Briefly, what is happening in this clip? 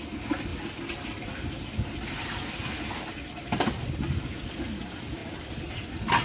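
Water being scooped with a plastic dipper from a bucket and poured and splashed over live loaches in a stainless steel bowl.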